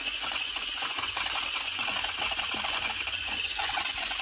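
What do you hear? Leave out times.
Hexbug Scarab robot toy running on carpet: a steady, fast buzzing rattle from its vibration motor and legs.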